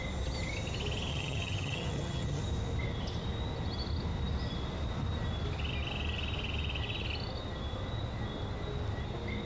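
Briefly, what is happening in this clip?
Rainforest ambience: a waterfall's steady rush under a continuous high insect drone.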